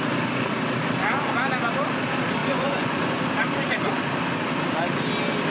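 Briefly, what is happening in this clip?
Busy street-food stall ambience: a steady wash of background crowd chatter and noise around satay skewers grilling over a charcoal grill.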